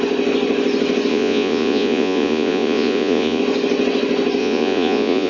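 A small engine running steadily nearby, a loud even hum with a fast pulse.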